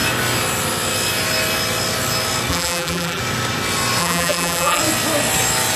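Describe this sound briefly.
Table saw running with a steady motor hum.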